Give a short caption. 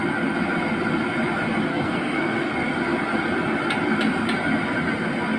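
Steady roar of a commercial gas wok range and its kitchen extraction, with a few light clicks of the metal spatula against the wok.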